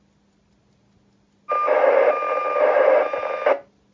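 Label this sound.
radio receiver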